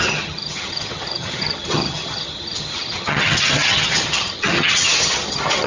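Footsteps scuffing and crunching on a debris-strewn floor in two bursts, about three and four and a half seconds in. Under them runs a steady high insect drone with quick, faint chirps, about three a second.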